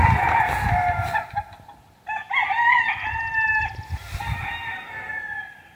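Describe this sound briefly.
A rooster crowing, three long calls.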